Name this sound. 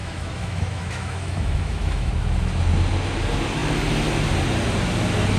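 vehicle engine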